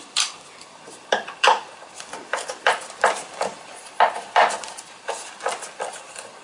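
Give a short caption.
Cross-head screwdriver unscrewing screws from a subwoofer's back panel: irregular light clicks and ticks of metal on screw heads.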